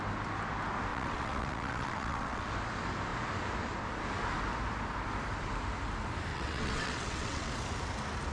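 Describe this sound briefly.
Steady road traffic on a wide multi-lane city boulevard: a continuous rumble of engines and tyres.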